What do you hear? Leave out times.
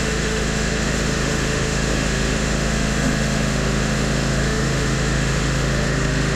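Toro GrandStand MultiForce stand-on mower's engine running steadily while the machine pushes snow with its front plow blade.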